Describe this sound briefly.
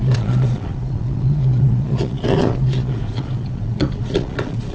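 A narrow steel bevel-edged chisel scraping and clicking in an oak mortise as chips are levered out.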